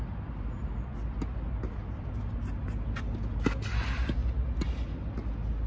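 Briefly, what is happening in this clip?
Tennis rally on a hard court: a string of sharp pops from rackets striking the ball and the ball bouncing.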